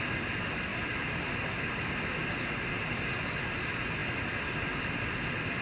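Steady faint hiss of room tone, unchanging throughout, with no distinct sounds.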